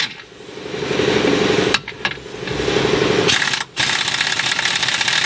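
Pneumatic impact wrench hammering in three bursts of a couple of seconds each, tightening the nuts on a car's transmission mount and lower control arm.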